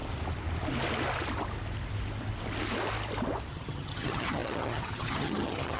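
Wind on the microphone, rising and falling in gusts about every second or two over a steady low rumble.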